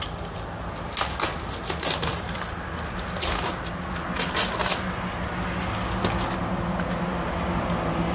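Scattered sharp clicks and cracks from a large roll of plastic sign sheets in cardboard wrapping as it is handled and pulled open, over a steady low hum.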